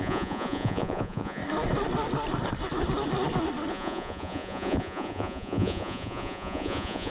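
Wind on the microphone and water noise around a boat, with irregular small knocks and clicks from a baitcasting reel being cranked as a hooked bass is reeled in.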